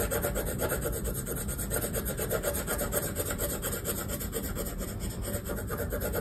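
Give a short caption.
Orange colored pencil scribbling back and forth on a paper worksheet while coloring in a leaf.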